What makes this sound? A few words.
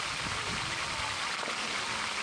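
hum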